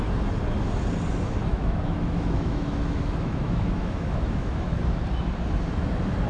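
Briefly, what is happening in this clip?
Steady road traffic noise from cars and buses on a busy city street, a continuous low rumble with no single vehicle standing out.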